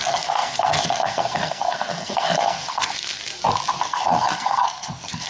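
Hands handling a clear plastic cup on a table right by the microphone: a knock at the start, then a run of quick, irregular clicks and taps.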